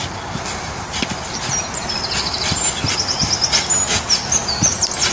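Footfalls of a footballer running and hopping on artificial turf: irregular short thuds. Quick high bird chirps and trills sound through the middle and later part.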